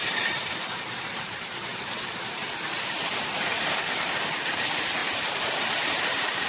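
Heavy rain pouring down in a severe storm: a steady, dense hiss of water without a break.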